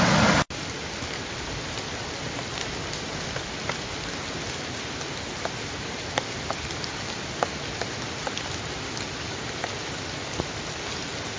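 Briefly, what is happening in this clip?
Rain falling steadily.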